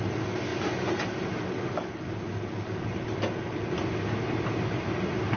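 Electric fan motor running steadily with a constant drone and hum, with a few light clicks of utensils over it.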